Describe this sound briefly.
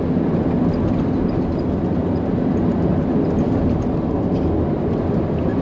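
A 1989 Chevrolet C2500 pickup heard from inside the cab while driving: steady engine and tyre road noise. Faint scattered rattles come from loose items jiggling in the cab over a bumpy road.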